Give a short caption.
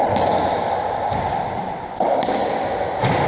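Racketball (squash57) rally on a squash court.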